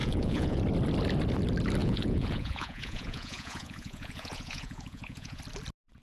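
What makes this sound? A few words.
wind and water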